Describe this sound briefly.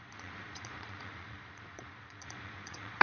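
Scattered faint clicks of a computer mouse and keyboard over a steady low hum.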